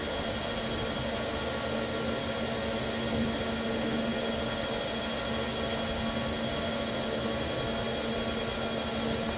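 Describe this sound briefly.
Steady cockpit noise of a Boeing KC-135R Stratotanker in flight: the drone of its CFM56 (F108) turbofans and the rush of air over the nose, with a few steady tones on top.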